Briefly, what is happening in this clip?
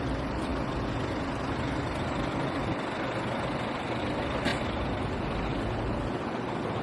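Steady city street traffic noise from passing cars, buses and trucks.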